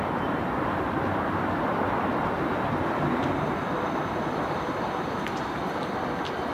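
Steady outdoor rushing noise with no clear source, with a few faint ticks in the second half.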